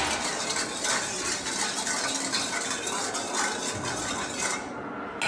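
A metal utensil stirring vinegar-and-oil salad dressing in a stainless steel mixing bowl, scraping and clinking against the bowl without a break. The stirring stops about four and a half seconds in, followed by a few quick, sharp metal taps.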